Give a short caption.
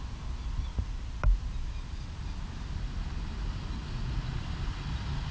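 Steady low outdoor rumble at a railway level crossing whose signals flash without any warning bell.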